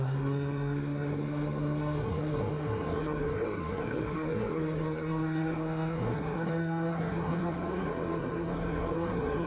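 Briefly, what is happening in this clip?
Boat motor running under way.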